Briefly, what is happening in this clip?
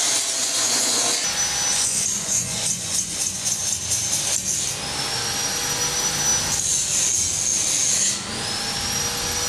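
Construction tool work: sawing and rubbing noise from hand and power tools, with a short high whine rising in pitch several times, the way a power tool spins up.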